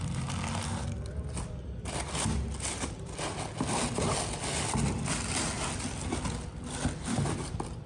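Tissue paper crinkling and rustling as sandals are handled and lifted out of a shoebox, with a couple of sharper knocks, the loudest about four and a half seconds in.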